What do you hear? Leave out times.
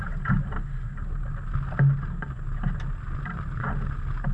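Steady wind and water noise aboard a small fishing boat on choppy water, with scattered short knocks and bumps.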